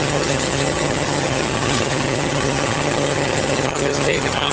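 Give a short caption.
A John Deere 4400 combine running steadily while cutting soybeans, heard from inside the cab: a dense, even drone of the engine and threshing machinery with a steady whine.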